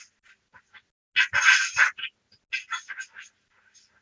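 A plasma ball's discharge picked up by an audio plug touched against the globe and played through an iPhone's speaker: faint, irregular bursts of sound, the loudest cluster about one and a half seconds in.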